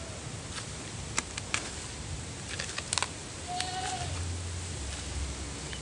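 Dry bamboo leaves and twigs crackling underfoot, with a few sharp snaps in the first half. About three and a half seconds in comes one short animal call.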